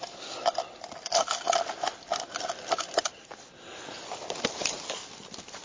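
Tin can scraping spruce pitch off tree bark: a run of quick scratchy scrapes and clicks, with a faint metallic ring from the can.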